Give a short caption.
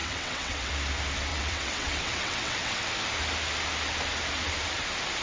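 Heavy rain pouring down in a steady, dense hiss.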